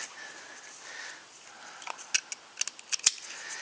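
Nylon harness webbing rustling and sliding as a red strap is pulled and tightened, with several sharp clicks from the seat-belt-style buckle clips in the second half.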